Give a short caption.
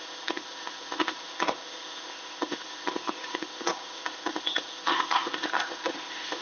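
Computer keyboard being typed on.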